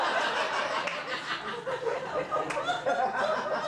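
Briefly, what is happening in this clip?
Audience laughing.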